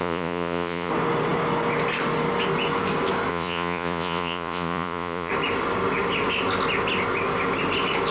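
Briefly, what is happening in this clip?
Two ducklings peeping in short, high chirps as they paddle in bathtub water, over a steady rushing background noise.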